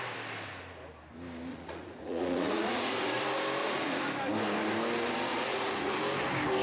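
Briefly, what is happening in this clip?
Porsche 911 SC RS rally car's air-cooled flat-six accelerating hard, its revs climbing through the gears again and again.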